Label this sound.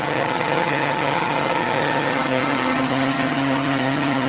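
rally car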